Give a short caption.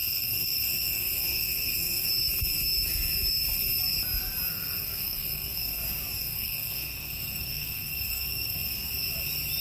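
Steady, shrill insect chorus with a faint low rumble underneath.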